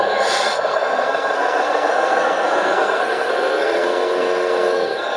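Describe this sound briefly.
RC truck's sound module playing a diesel engine that revs up and down.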